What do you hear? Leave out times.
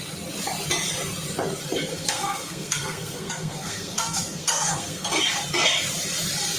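Metal spatula stirring and scraping mutton pieces frying in masala in a steel kadai, with irregular clinks and scrapes against the pan over a light sizzle.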